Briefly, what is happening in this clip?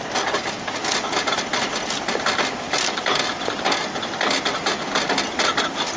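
Hamster gnawing on and climbing the metal wire bars of its cage.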